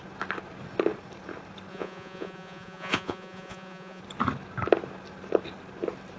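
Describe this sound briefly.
Pieces of baked terracotta clay pot being bitten and chewed.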